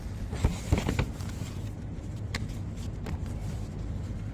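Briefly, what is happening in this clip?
Paper rustling and crinkling as a folded paper warranty leaflet is handled and opened out.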